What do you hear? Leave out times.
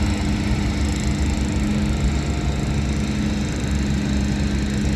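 Freight train of covered hopper cars rolling slowly past.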